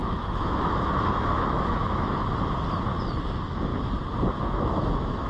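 Wind buffeting the microphone over the steady wash of surf breaking and running up the beach.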